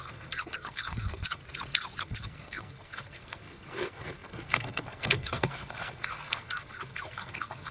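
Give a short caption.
Close-up chewing of soft, powdery ice: a continuous fine crunching and crackling, mixed with spoon scrapes against the ice, and a few louder low thuds of heavier bites.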